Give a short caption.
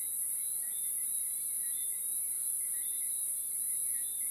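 Night chorus of crickets and other insects: a steady high shrill drone.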